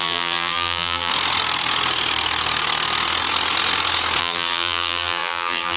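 Belarus tractor's diesel engine running under load as it tries to drag a loaded trolley through mud. It holds a steady low drone that fades away near the end.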